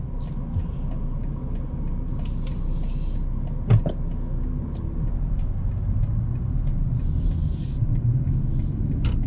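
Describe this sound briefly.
Cabin sound of a 2021 BMW 228i Gran Coupe's turbocharged 2.0-litre four-cylinder driving, its note climbing, dropping and climbing again over a low road rumble.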